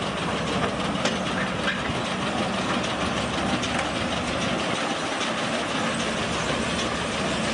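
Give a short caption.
New Holland Rollbelt 560 round baler running empty off a tractor's PTO, a steady mechanical clatter of its rolls, belts and chains over the tractor's engine.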